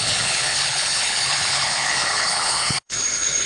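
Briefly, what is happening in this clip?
A small handheld rotary tool with an abrasive disc running against the steel of a forged axe head, a steady hissing grind.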